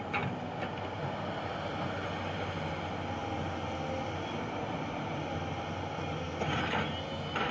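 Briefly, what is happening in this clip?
Crawler excavator's diesel engine running steadily under load, with a whining tone that shifts slightly in pitch as the arm and bucket work. Several sharp metallic clanks come through.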